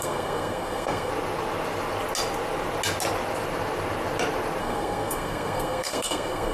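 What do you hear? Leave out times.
Steel ladle clinking against a cooking pot and a metal plate as boiled rice dumplings are scooped out of the water.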